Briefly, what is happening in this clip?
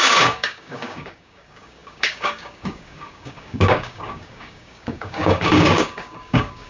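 DeWalt circular saw cutting into 3/4-inch plywood in several passes to rough out grooves, each run a loud motor whine with the blade cutting wood, stopping abruptly between passes.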